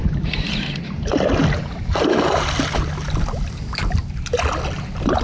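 Water lapping around a kayak and wind on the microphone while a hooked fish is fought on a bent rod, with three brief louder bursts of noise, about a second and a half, two and five seconds in.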